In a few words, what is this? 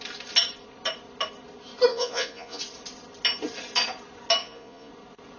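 glass clinking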